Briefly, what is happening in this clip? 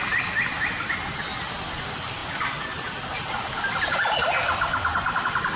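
Nature ambience: birds calling and trilling over a steady high insect drone.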